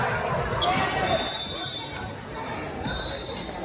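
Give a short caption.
Basketball dribbling on a hardwood gym floor amid spectators' voices, echoing in a large gym.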